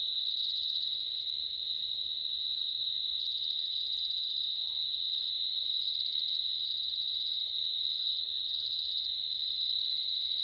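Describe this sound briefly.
Steady night chorus of crickets and other insects: a continuous high-pitched trilling that never breaks.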